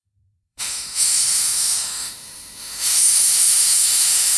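Hissing spray cleaning metal chips off a thread tap, starting about a second in. It dips briefly near the middle, then a longer steady blast follows from a compressed-air blow gun.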